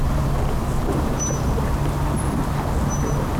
Asker, Norway, on a shore